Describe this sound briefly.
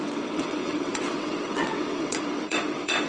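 Ball-pein hammer beating hot steel on a sledgehammer head used as an anvil.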